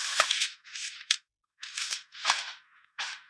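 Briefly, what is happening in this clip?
Handling noise from a folded pop-up changing tent in its nylon carry bag: short rustling, scraping bursts of fabric.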